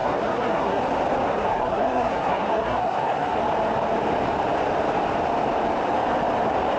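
Steady, even rushing noise at a constant level, with no separate splashes or knocks standing out.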